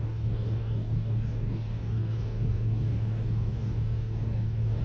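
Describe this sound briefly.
Inside the cabin of a 1990 BMW E30 M3 cruising at highway speed: the S14 four-cylinder engine drones at a steady pitch under road and wind noise.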